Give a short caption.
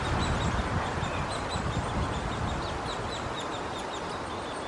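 Runs of rapid, high-pitched ticking chirps from small birds, over a steady rushing background noise.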